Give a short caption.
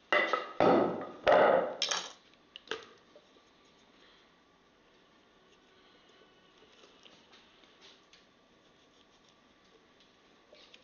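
A knife chopping through a whole raw chicken onto a wooden chopping block.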